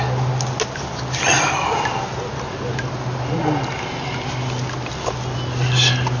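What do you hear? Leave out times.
Water sloshing and swishing in a plastic gold pan as it is swirled and dipped over a tub during panning of fine gold concentrate, in three swishes.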